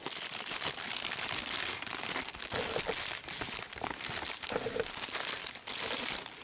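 Packaging crinkling and rustling with many small crackles as a camera lens is unwrapped from its box. The rustle dies away about a second before the end.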